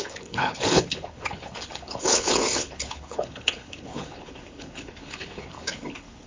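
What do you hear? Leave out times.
Noodles slurped from a bowl of soup.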